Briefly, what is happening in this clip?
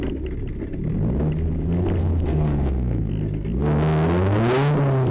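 Renault Twingo Twin'Cup race car's engine heard from inside the cabin.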